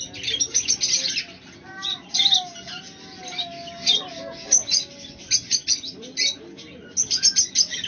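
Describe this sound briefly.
A flock of small parrots, budgerigars and lovebirds, chattering in dense, rapid high chirps and squeaks.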